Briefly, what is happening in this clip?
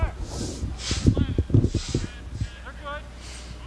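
Distant shouts and calls from soccer players across the field, with a few sharp knocks, over a steady low rumble at the field microphone.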